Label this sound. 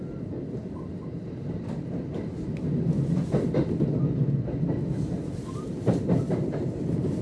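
electric train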